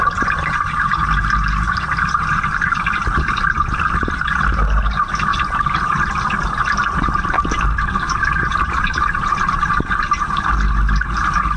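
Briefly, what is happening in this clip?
Steady muffled water noise heard through a camera held underwater, with irregular low rumbles from water moving against it.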